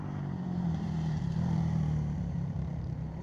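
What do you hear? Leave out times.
Sport quad bike engines revving up and down as the quads accelerate along the straights and slow for the corners.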